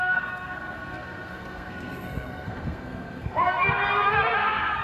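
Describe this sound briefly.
Muezzin's call to prayer (adhan) sung over mosque loudspeakers.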